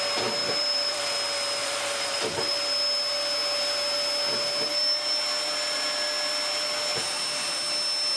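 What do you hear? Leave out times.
Hoover bagless cyclonic vacuum cleaner running steadily with a high whine under heavy suction, its airflow blocked so the vacuum gauge sits in its red zone.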